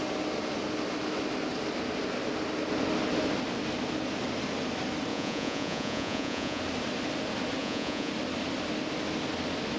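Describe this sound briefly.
Concrete truck mixer and concrete pump running, a steady mechanical drone with a constant hum, as the mixer discharges concrete into the pump's hopper.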